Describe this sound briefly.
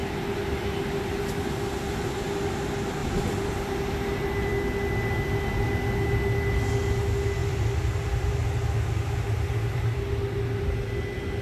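Inside a Brookville Liberty streetcar: a steady electrical hum from the car's equipment over a low running rumble.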